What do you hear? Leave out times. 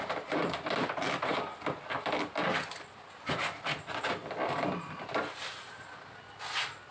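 Foil-faced heat insulation sheet crinkling and rustling as it is handled and pressed against the underside of a car bonnet, with irregular sharp clicks and taps.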